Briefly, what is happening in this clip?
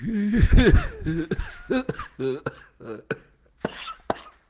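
A man coughing hard after drawing on a glass hand pipe.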